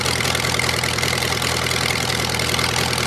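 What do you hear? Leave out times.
1916 Sturtevant supercharged 555 cubic inch aluminium V8 aero engine idling steadily through its short open exhaust stacks, still warming up shortly after a cold start.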